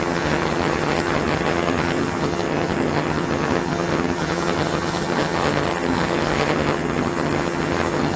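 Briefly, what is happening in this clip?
Suzuki DR650's single-cylinder four-stroke engine running at a steady cruise along a gravel road, its sound mixed with the rush of wind and tyre noise on the bike-mounted microphone.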